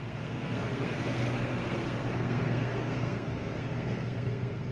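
Engine running with a steady low hum, and a louder wash of noise that swells about a second in and fades again by about three seconds.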